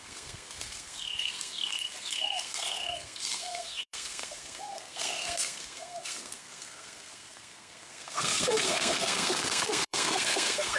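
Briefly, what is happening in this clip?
A bird calling in short series of three or four falling notes, over soft rustling in dry leaf litter.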